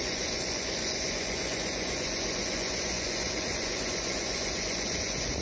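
An engine idling steadily, with a short low thump near the end.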